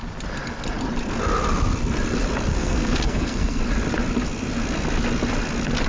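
Mountain bike descending a dry dirt trail at speed: a continuous rush of tyre and ride noise with a heavy low rumble, and scattered light clicks and rattles from the bike over bumps.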